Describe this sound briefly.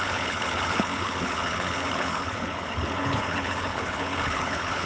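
Two-stroke outboard boat engine idling steadily after a rope start, with a couple of faint ticks.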